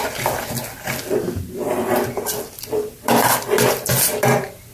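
Metal spoon stirring borax-activated glue slime in a stainless steel bowl, scraping against the bowl, then three sharp knocks about three seconds in.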